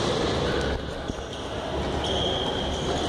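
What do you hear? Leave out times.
Futsal ball being kicked and bouncing on a hard indoor court, a few sharp thuds over a steady din of players' movement and voices, echoing in a large sports hall.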